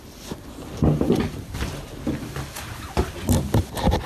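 Handling noise from a hand-held camera or phone being moved around and set against a shelf: rustling and scraping with a few knocks, the loudest a sharp knock about three seconds in.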